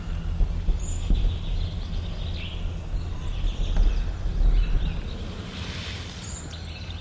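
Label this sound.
ambience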